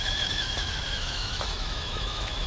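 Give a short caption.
Traxxas TRX-4 Sport RC crawler's electric motor and gears whining, the pitch rising and falling with the throttle, with a couple of sharp clicks.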